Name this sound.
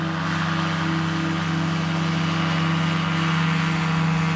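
gyroplane engine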